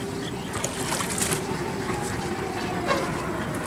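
Light splashing and trickling of pond water as hands move in it, with a few small splashes about a second in.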